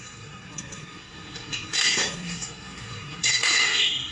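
Stainless steel idli cooker lid being lifted off and set down: two metallic clanks, about two seconds in and again near the end, the second with a brief ringing.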